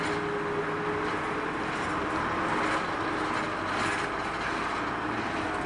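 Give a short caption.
Onboard running sound of a Mitsubishi Fuso Rosa minibus: its diesel engine and road noise.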